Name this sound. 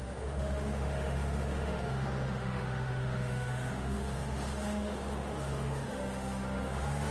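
motor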